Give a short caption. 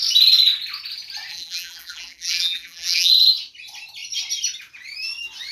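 Canaries in an aviary singing and chirping: many overlapping quick chirps and fast trills from several birds at once.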